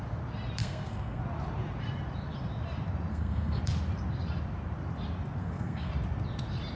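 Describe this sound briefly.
Basketballs bouncing on an outdoor court.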